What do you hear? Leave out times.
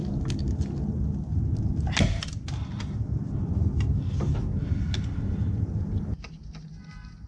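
Hand work among engine-bay wiring: plastic connectors, clips and harnesses clicking and rattling as they are unplugged and moved aside.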